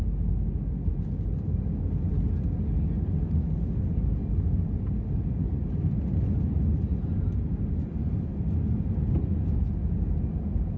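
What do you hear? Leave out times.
Airbus A319's CFM56 jet engines at takeoff thrust heard from inside the cabin: a loud, steady low rumble as the airliner speeds down the runway, lifts off and climbs away.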